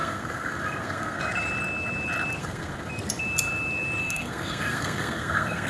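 Operating-room patient monitor beeping: short high beeps about every three-quarters of a second, twice held as a longer tone of about a second. A steady hiss runs underneath.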